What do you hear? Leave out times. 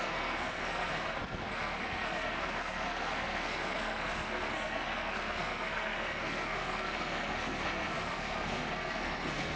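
ASA-LIFT beetroot harvester at work, its conveyors and elevator chains running with a loud, steady mechanical noise and an engine running underneath.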